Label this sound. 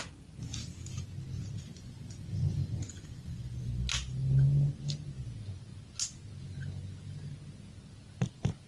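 air rifle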